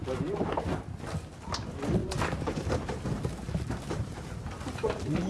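Sheep scrambling in a pen while a ram is being caught: repeated knocks and scuffles of hooves and bodies against the wooden trough and fence, with low cooing calls mixed in.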